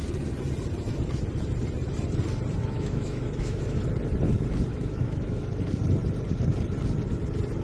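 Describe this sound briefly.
Motorcycle engine running steadily while riding along at road speed.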